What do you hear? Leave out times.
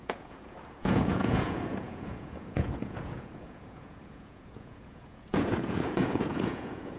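Aerial firework shells bursting: five sharp bangs.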